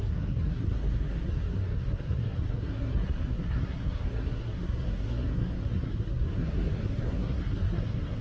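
Motorcycle and surrounding vehicles in a congested city traffic jam: a steady low rumble of engines and traffic, heard from the rider's own bike.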